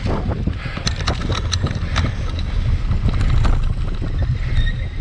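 Cyclocross bike ridden over wet, muddy ground, with wind rumbling on the microphone and a quick run of sharp clicks and rattles from the bike about a second in.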